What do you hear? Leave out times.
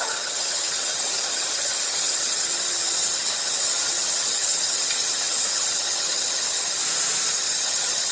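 Steady high hiss, like compressed air escaping, from a pneumatic aerosol can crimping machine.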